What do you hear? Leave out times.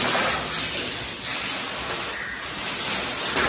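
Plastic shopping bag rustling and crinkling as it is handled and rummaged through.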